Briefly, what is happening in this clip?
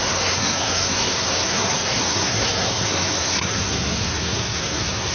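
Steady outdoor background hiss with no distinct source.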